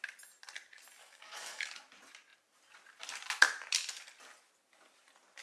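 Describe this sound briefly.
A shiny gold pouch rustling as a child's hands open it and rummage inside, in three main bursts with small rustles between.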